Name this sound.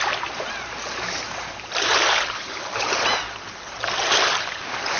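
waves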